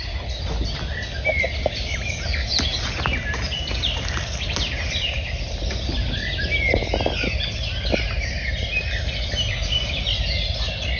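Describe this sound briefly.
A faint chorus of several small songbirds chirping and trilling at once.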